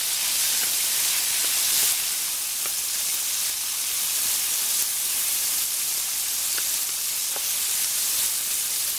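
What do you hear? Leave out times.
A wooden spatula scraping and tapping in a metal wok of oil.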